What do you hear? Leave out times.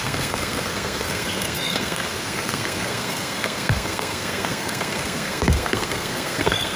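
Steady rain pattering, with many sharp drop clicks.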